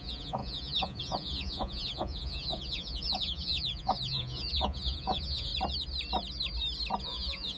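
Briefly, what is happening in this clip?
A brood of ten-day-old Aseel chicks peeping continuously in a dense chorus of high, quickly falling chirps.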